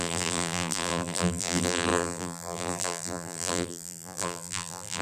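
Rustling and light knocking of handling noise, pages of a Bible being leafed through, in a run of short, sharp clicks and rustles that thin out towards the end.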